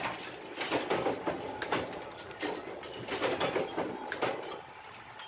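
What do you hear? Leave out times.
Mechanical power press stamping flat steel blanks into small domed cups.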